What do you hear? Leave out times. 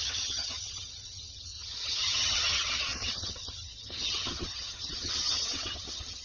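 Snake hissing.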